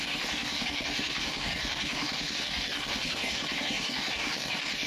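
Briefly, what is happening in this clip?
Engine-driven homemade table circular saw ripping coconut-wood planks. The engine runs steadily throughout.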